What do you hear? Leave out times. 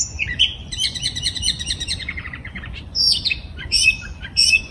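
Many small birds chirping and tweeting over one another without a break.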